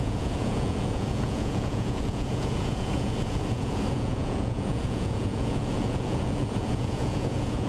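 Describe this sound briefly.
Steady rush of air around an engineless Schweizer 2-33A training glider's cockpit at about 60 mph with its spoilers half open, wind buffeting the microphone.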